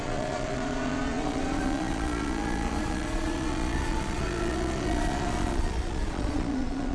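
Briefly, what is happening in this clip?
BMW track car's engine heard from inside the cabin, pulling hard at high revs.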